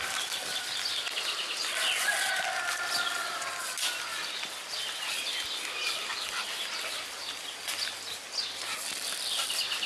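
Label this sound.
animal calls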